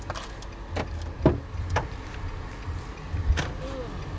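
Inside a car: a steady low engine rumble with a series of knocks and clicks, the loudest about one and a half seconds in, as someone climbs back into the car.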